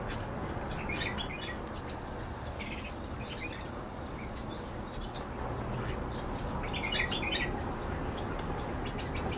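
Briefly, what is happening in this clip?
Bee-eaters giving short, scattered chirping calls, sometimes a few in quick succession, over a steady low hum.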